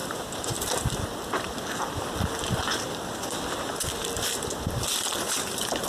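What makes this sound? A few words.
footsteps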